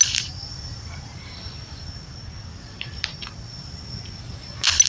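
Two short taps of a finger on a smartphone touchscreen, one just after the start and one near the end, with a couple of faint ticks between, over a faint steady high-pitched whine.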